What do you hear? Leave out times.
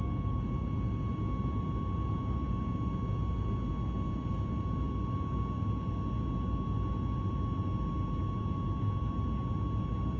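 The CFM LEAP-1B turbofan of a Boeing 737-8 MAX at takeoff thrust during the climb-out, heard from inside the cabin. A loud, steady, deep rumble with a steady high whine over it.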